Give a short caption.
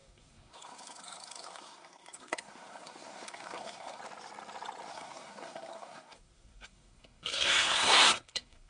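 Light knocks as a whetstone is set into its wooden holder.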